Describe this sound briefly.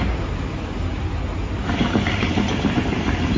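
Hookah water bubbling in the base as smoke is pulled through the hose, in two stretches.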